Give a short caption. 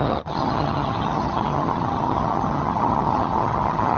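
GB Railfreight Class 66 diesel locomotive, its two-stroke EMD V12 engine running with a steady low drone as it approaches at the head of a train of engineering wagons.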